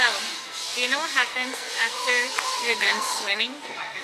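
A woman talking over a steady background hiss.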